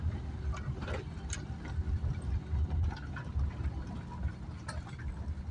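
Cabin sound of a Maruti Suzuki Alto 800 driving slowly over a rough dirt lane: a low, uneven engine and road rumble, with scattered light clicks and knocks from the car jolting over the bumps.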